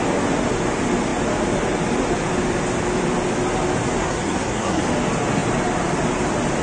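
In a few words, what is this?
machinery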